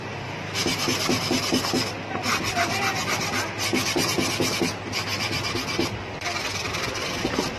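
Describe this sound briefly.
Small wooden blocks rubbed and scraped by hand against a wooden box, in short back-and-forth strokes with occasional light knocks of wood on wood.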